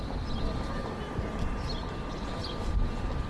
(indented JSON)
{
  "title": "Centrum, Bialystok, Poland - pedestrian crossing",
  "date": "2013-04-14 12:15:00",
  "latitude": "53.13",
  "longitude": "23.16",
  "altitude": "138",
  "timezone": "Europe/Warsaw"
}